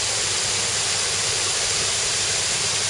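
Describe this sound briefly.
Tat Ton waterfall cascading over sandstone ledges into a pool: a steady rush of falling water with the flow not yet high, early in the season.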